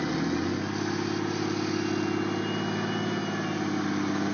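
Engine of a modified Lada Niva off-road truck running hard under load as it climbs out of a deep rut on a tow strap. The revs climb during the first second, then hold high and steady.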